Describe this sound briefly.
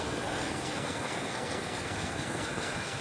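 Motorcycle engine running under way, its note rising and falling gently with the throttle, over a steady rush of riding noise.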